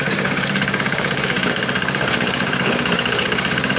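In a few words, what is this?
lawn mower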